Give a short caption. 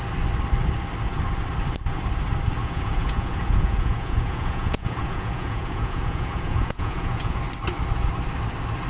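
Diesel-hauled passenger train standing and idling: a steady low engine rumble that swells now and then, while it waits for the signal to clear.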